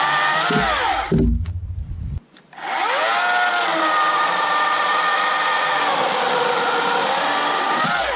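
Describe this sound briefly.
Oregon CS300 cordless electric chainsaw cutting hardwood logs in three runs with short pauses, its motor whine dropping and wavering in pitch as the chain bites into the wood.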